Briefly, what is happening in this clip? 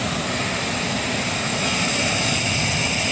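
Ocean surf breaking on a sandy beach.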